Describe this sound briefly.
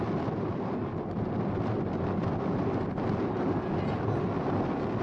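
Wind buffeting the camera microphone, a steady loud rumble.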